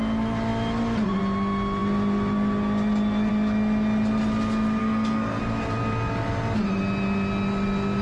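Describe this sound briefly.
Hyundai i30 N TCR race car's turbocharged 2.0-litre four-cylinder engine under racing load, heard from inside the cockpit. The engine note climbs slowly and steps in pitch at several gear changes.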